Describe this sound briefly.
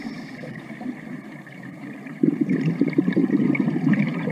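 Scuba diver breathing through a regulator, heard underwater.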